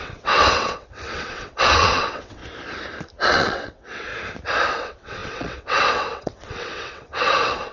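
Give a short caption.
A man's heavy, laboured breathing, in and out.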